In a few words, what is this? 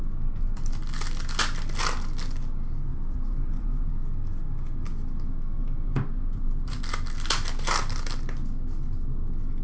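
card pack wrapper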